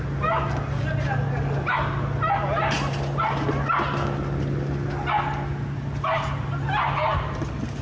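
A frightened puppy giving about a dozen short, high yelps and whimpers at irregular intervals, over a steady low hum.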